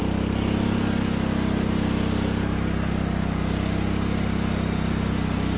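Cub Cadet riding lawn tractor's engine running steadily at an even, unchanging speed.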